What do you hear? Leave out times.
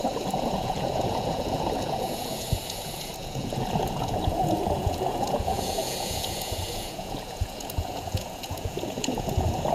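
Muffled underwater rumble heard through an action camera's waterproof housing.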